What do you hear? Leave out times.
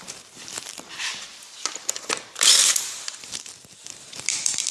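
Cordless impact driver run in several short bursts on a UTV wheel's lug nuts as the wheel is taken off. Between bursts there are quieter knocks, clicks and rustles of handling.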